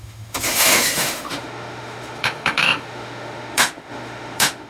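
A rushing noise for about a second, then a handful of sharp metallic clinks and strikes, steel on steel, with a brief high ring: a red-hot steel bar being handled and struck at the forge.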